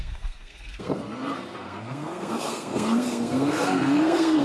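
A car engine revving hard while the car drifts on snow, its pitch rising and falling again and again and growing louder toward the end. It starts about a second in, where a low rumble cuts off.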